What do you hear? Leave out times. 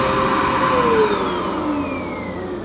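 Bissell PowerForce Compact upright vacuum cleaner running with a steady whine.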